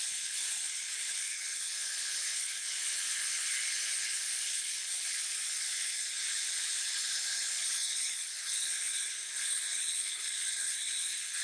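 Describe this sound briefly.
Handheld electric stone cutter running continuously on granite, a steady high-pitched hiss and whine.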